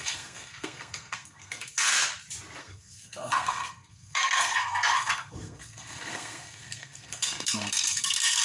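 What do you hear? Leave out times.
Dry cat kibble shaken out of a plastic bag and rattling into a plastic feeding tray, with the bag crinkling; irregular short pours.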